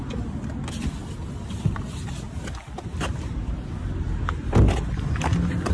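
Someone getting out of a car and walking off: door and handling clicks, and one loud thump about four and a half seconds in, over a steady low rumble.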